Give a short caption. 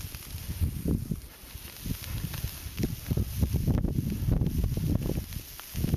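Boots trudging through deep fresh snow, crunching and crackling with each step, under a steady hiss.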